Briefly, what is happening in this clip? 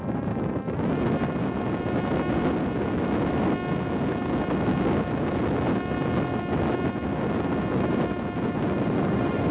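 Parrot Disco drone's electric motor and propeller whining, heard over heavy wind noise on the onboard microphone.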